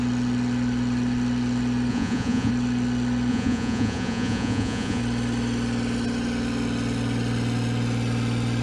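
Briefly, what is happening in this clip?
Diesel engine of an old John Deere tractor running steadily at high speed under a dyno power test, its note slowly sagging in pitch as it is loaded.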